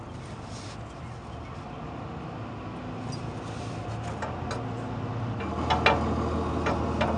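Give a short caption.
A 19 mm deep-well socket and wrench working on the rusted catalytic converter flange bolts: scattered metallic clinks and clicks of the tool on the bolts.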